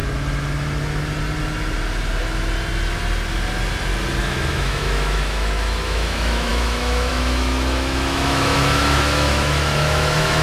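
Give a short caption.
A 1979 Chrysler Cordoba's 360 V8 running under load on a chassis dyno, heard from inside the car.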